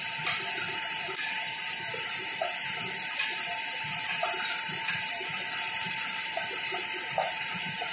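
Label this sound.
cooking pot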